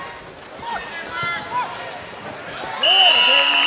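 Scattered shouts from players and spectators during a flag football play in an indoor arena. About three seconds in, the noise jumps as a long, high, shrill tone starts over crowd noise.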